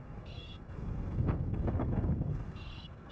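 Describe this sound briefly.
Rushing airflow on the microphone of a paraglider in flight, with two louder gusts. Above it a phone vario app beeps in short high tones.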